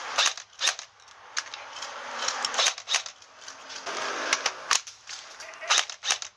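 Airsoft rifles firing a dozen or so sharp single shots at irregular spacing.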